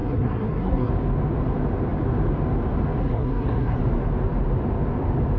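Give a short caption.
Steady road and wind noise heard inside the cabin of a 2021 Tesla Model 3 with double-glazed front windows, driving at about 60 mph. It is a constant low rush of tyre and air noise with no engine note.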